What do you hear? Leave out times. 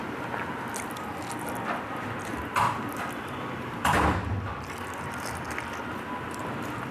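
Close-up eating sounds: wet chewing and fingers squishing rice mixed with egg curry on a steel plate, with small wet clicks throughout. Two sharp knocks.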